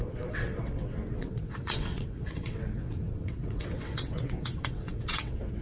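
Combination padlock clicking as it is handled and its number dials are turned by thumb: a few sharp, separate clicks, the loudest about two seconds in, then three lighter ones in the last two seconds.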